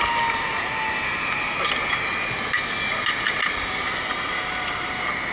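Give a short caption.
Metal clicking and clinking of zip line trolley hardware on a steel cable being handled.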